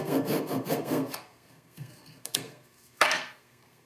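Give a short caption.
Japanese pull saws (Gyokucho) cutting a tenon's cheeks and shoulder in sipo, African mahogany, in quick strokes.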